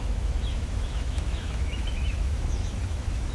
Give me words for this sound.
Stereo recording in a farm on iPhone SE with Zoom iQ5 and HandyRec. App.